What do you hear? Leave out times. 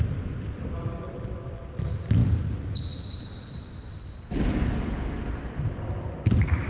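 Basketball bouncing on a hardwood court in a large sports hall, with sneakers squeaking and players' shoes thudding on the floor; there are also a few shouts from the players.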